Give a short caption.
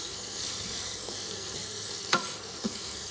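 Chicken pieces with onion and garlic frying in a nonstick wok with a steady sizzle, while a wooden spatula stirs them, giving irregular sharp knocks and scrapes against the pan.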